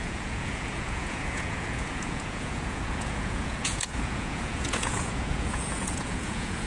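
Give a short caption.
Steady hum of road traffic from a nearby city street.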